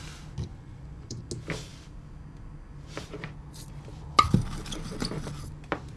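Small clicks and scratchy rubbing of a soldering iron tip and a thin wire worked against a drone flight controller's solder pad, with a louder cluster of scrapes about four and a half seconds in. The iron is not melting the solder properly: something is wrong with the soldering iron.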